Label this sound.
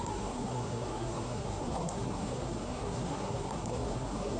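computer mouse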